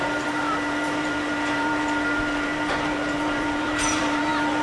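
Steady mechanical drone of fairground ride machinery: a constant hum over an even rushing noise, with a short sharp clatter about four seconds in.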